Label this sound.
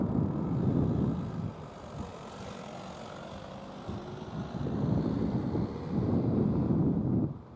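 wind noise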